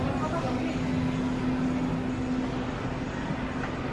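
Steady indoor hum with a constant low tone, under faint, indistinct voices.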